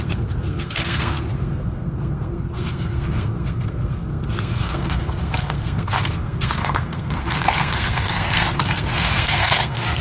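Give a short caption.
Paper pages and tucked-in tags of a handmade junk journal rustling and crinkling as they are turned and handled, in short scattered rustles over a faint steady low hum.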